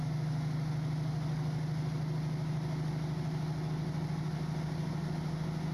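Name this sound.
diesel train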